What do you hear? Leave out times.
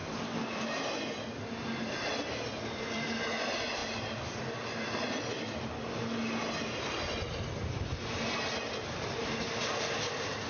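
Long CSX intermodal freight train of trailers on flatcars rolling steadily past, its steel wheels clicking over the rail joints and squealing against the rails in wavering high-pitched tones.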